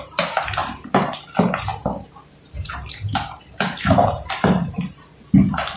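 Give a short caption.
Raw beef chops being stirred through a wet yogurt and tomato marinade with a metal spoon in a steel bowl: irregular squelching, slopping strokes with the spoon scraping the bowl.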